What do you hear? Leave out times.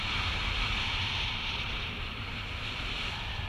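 Wind rushing over the camera microphone in flight under a paraglider.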